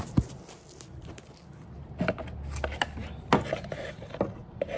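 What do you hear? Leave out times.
Handling noise.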